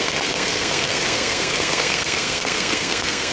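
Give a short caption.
Steady rain falling on a surface: an even hiss with scattered drop ticks.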